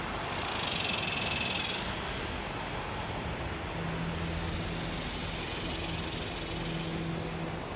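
Outdoor ambience: a steady rush of wind noise, with a distant engine humming from about halfway through.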